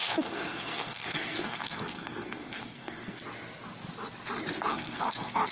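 Dogs' paws crunching and scuffing through dry fallen leaves: a louder rustling burst near the start, then scattered short crackles.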